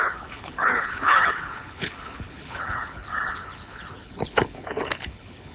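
A crow cawing faintly several times, with a few light clicks from a plastic food box being handled about two-thirds of the way in.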